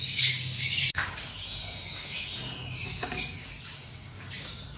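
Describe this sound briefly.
Caged lovebirds chattering: a busy stream of rapid, high-pitched chirps with brief pauses.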